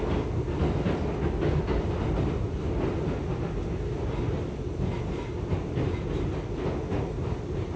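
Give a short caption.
R62A subway car running on track, heard from inside the car: a steady rumble with a constant hum and repeated clicking of the wheels over rail joints.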